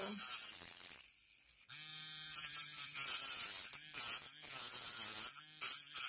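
Small electric nail drill running, its flat emery bit grinding the edge of an acrylic nail tip to shape it. The grinding is a loud high hiss that comes in stretches as the bit touches and leaves the nail, with the motor's steady hum showing in between and a short lull about a second in.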